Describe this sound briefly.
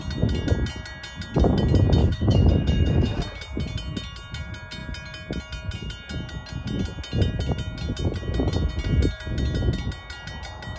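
Railroad crossing bell ringing rapidly and steadily as the signals flash and the gates lower for an approaching train.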